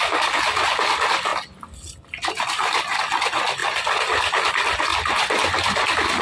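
Plastic protein shaker bottle holding whey powder and water shaken by hand, the liquid sloshing in quick strokes, with a short pause about one and a half seconds in.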